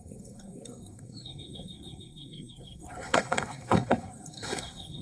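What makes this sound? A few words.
plastic bottle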